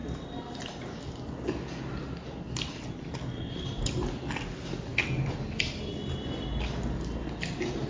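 Close-miked chewing of soft food (dal, rice and fried egg), with scattered short wet mouth clicks and soft squishing as the food is mixed and torn by hand.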